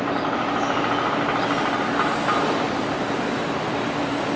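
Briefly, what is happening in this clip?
Passenger train coaches rolling slowly over the station tracks.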